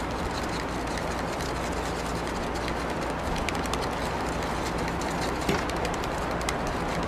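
Steady rushing of a river flowing over rocks, with a few faint clinks of a spoon stirring sauce in a small cup.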